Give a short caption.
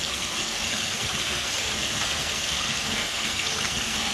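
Concrete pump running during a pour through its placing hose: a steady engine noise with a hiss and no break.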